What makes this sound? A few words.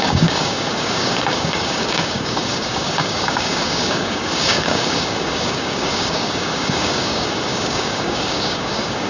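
wiping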